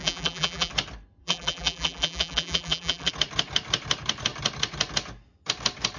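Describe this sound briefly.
Keys of a 1967 Royal Safari manual portable typewriter striking in fast, even runs of clacks, with three brief pauses. Every key types cleanly, none skipping or sticking.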